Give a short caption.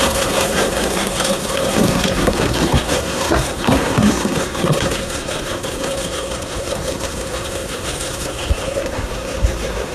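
Homemade radio-controlled reel mower running across a lawn: a steady, rattling mechanical whir that fades as it drives away.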